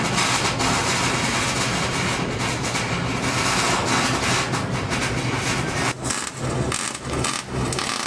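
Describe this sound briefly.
Arc welding on the truck's underside.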